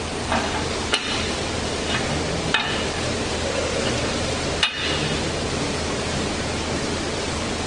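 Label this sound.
band saw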